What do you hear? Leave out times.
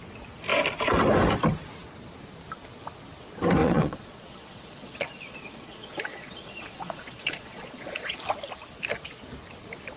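Kayak paddle strokes in a shallow river: a few short splashing swishes.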